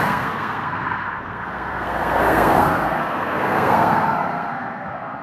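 Cars passing by on an asphalt road: a car passing close at the start, then the tyre and engine noise of another swelling to a peak about halfway through and fading away.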